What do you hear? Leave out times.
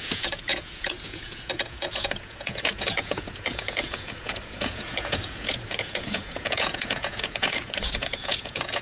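Irregular small metallic clicks and clinks as the two 12 mm nuts are run onto the mounting studs of a replacement drive-by-wire accelerator pedal assembly and snugged up.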